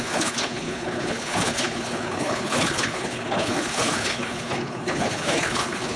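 Office multifunction copier running a copy job: a steady motor hum with a repeated swish-click of sheets feeding through, roughly twice a second.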